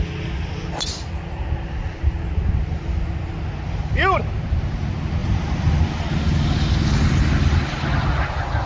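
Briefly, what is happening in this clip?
A golf driver striking a ball off the tee.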